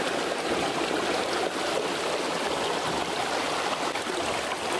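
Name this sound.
flowing water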